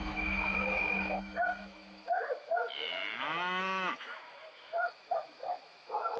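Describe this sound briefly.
Rural night ambience.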